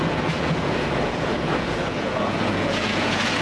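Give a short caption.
Steady bakery machinery noise.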